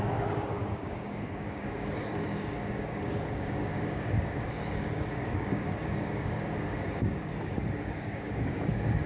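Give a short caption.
Spinning fishing reel being wound against a fish on the line, with a steady mechanical whirring and ticking and several short high hissing bursts. A boat engine hums steadily underneath.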